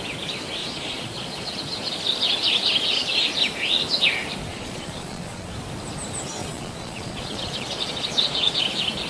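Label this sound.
songbird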